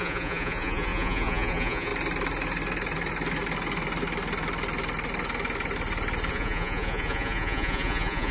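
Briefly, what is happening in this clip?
Massey Ferguson 241 DI tractor's three-cylinder diesel engine running steadily as the tractor works its rear-mounted hydraulic loader bucket into a dung pile.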